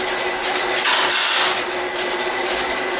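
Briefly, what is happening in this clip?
Stromberg-Carlson XY telephone switches stepping to dialed digits.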